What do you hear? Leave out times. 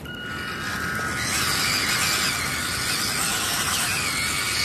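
WPL C14 1:16 RC truck's electric motor and gearbox whining as it drives over wet leaves and mud, the pitch wavering with the throttle.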